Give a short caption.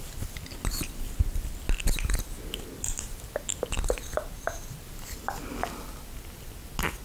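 Close-miked wet mouth sounds: glossed lips smacking and parting in a quick, irregular stream of small sticky clicks, with a few sharper, louder ones.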